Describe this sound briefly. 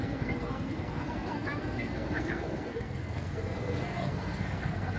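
Busy street ambience: students chattering over the steady rumble of passing cars and motorcycles.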